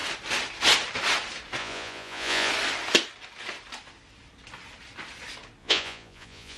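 Black nylon carry bag rustling and scraping as a folded pop-up mesh cat tent is slid out of it, with a sharp knock a little over two and a half seconds in and two more later on.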